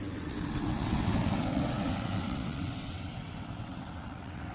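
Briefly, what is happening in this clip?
Road traffic passing by: a steady low engine hum.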